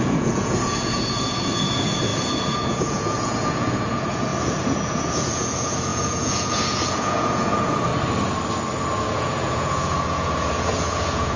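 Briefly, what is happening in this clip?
A Class 67 diesel-electric locomotive propelling a loco-hauled passenger train away.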